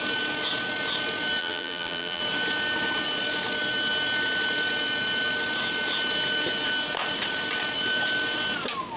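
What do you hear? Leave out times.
An electric motor running with a steady high whine.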